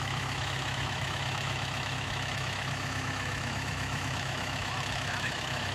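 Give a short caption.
John Deere utility tractor's diesel engine running steadily at an even, low speed while it pulls a water-wheel transplanter slowly along the beds.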